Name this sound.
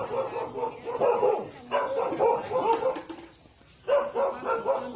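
dog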